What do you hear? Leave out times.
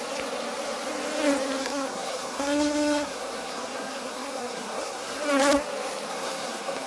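Honeybees buzzing over an open hive frame.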